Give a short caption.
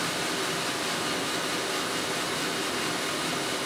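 Professional belt grinder running while the flat-grind bevel of an O1 steel knife blank is ground on it: a steady grinding hiss with a high whine.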